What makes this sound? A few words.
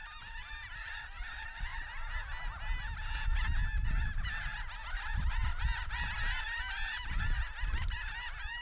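bird flock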